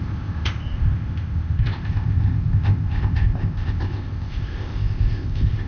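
Razor blade trimming excess screen mesh along a screen frame: faint scratchy cuts and small ticks, over a steady low rumble.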